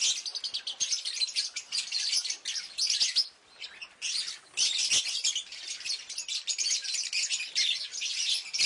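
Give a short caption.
A flock of masked and Fischer's lovebirds chattering in an aviary: a dense, continuous mass of shrill, high-pitched chirps and squawks.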